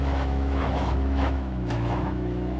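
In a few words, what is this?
SUV engine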